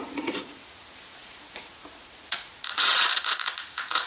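AudioPrism noise sniffer's speaker making EMI and RFI interference on a household power line audible. A click about two and a half seconds in, then from about three seconds a loud, dense crackling buzz full of rapid rattling.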